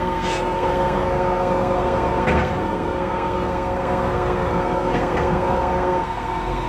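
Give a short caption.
Steady machine hum with a few even tones.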